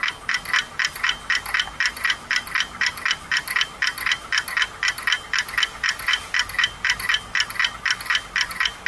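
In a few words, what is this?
clock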